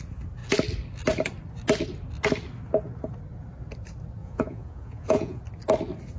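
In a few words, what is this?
hatchet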